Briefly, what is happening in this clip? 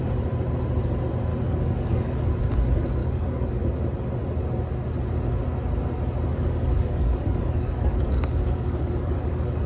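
Tokyu city bus heard on board while in service.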